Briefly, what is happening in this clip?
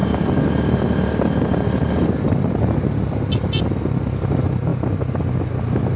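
Motorcycle tricycle running steadily at road speed, its engine noise mixed with road and wind rush.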